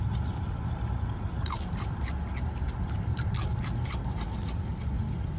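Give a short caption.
A raccoon taking and eating crunchy ring-shaped cereal from a hand.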